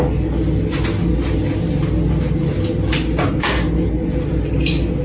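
A wall light switch clicked on once, about three and a half seconds in, with a couple of faint knocks before it, over a steady low room hum.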